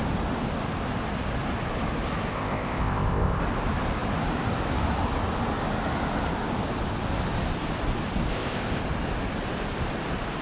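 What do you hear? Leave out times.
Outdoor street ambience.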